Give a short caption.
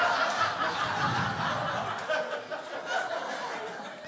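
Audience laughing.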